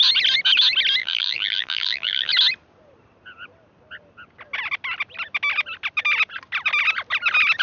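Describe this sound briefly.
Lahori quail calling in long runs of rapid, harsh pulsing notes.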